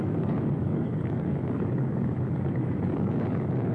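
Saturn V rocket's five F-1 first-stage engines firing at liftoff: a loud, steady, deep rumble.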